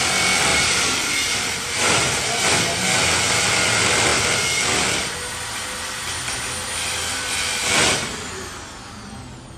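A power tool running steadily, dropping in level about five seconds in and dying away near the end.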